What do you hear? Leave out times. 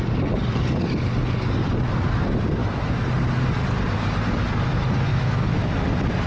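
BNSF diesel freight locomotives running as the train approaches, a steady low drone that grows louder.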